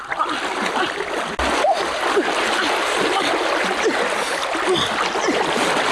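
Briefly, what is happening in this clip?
Water splashing and churning as a person wades through a shallow river, pushing a large metal wok along the surface.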